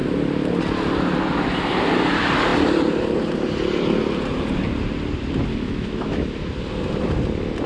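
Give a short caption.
An engine running steadily.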